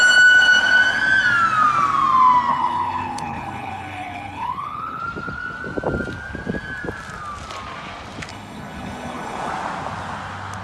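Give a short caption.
Police car siren on wail.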